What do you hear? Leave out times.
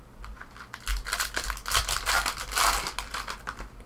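Foil trading-card pack wrapper crinkling as it is torn open and pulled off the cards.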